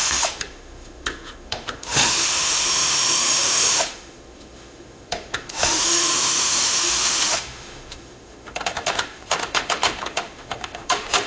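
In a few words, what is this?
electric screwdriver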